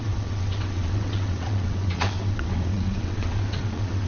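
A few irregularly spaced clicks of laptop keys and touchpad over a steady low hum.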